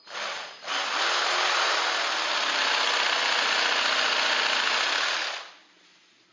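Cordless drill boring a pilot hole into a concrete floor: a short burst about half a second in, then steady, loud drilling that stops about five and a half seconds in.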